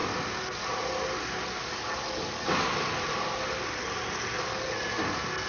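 Angle grinder running steadily as it carves into a burnt wood panel, with a brief louder surge a little under two and a half seconds in.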